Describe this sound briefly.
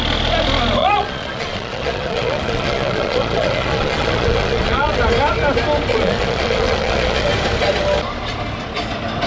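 A tractor engine idling steadily under crowd voices.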